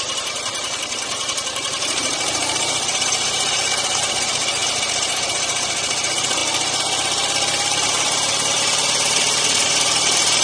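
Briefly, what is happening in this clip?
Dnepr MT-9 sidecar motorcycle's flat-twin engine running while riding.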